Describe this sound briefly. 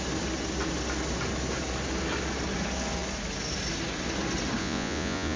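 Komatsu PC195LC excavator's diesel engine running steadily under working load as it digs and loads soil, with a few sharp knocks and clanks scattered through.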